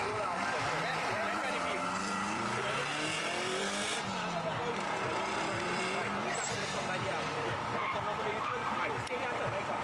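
Suzuki Swift GTI's four-cylinder engine revving hard as the car launches from a standing start and accelerates through the gears, its pitch rising and dropping with each shift.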